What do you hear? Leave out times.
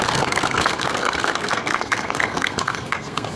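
A group of people applauding.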